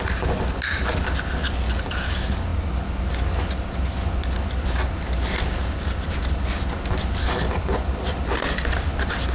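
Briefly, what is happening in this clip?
Rolled paper banknotes slid into clear plastic tubes and set down in a row: scattered light clicks, taps and rustles of plastic and paper.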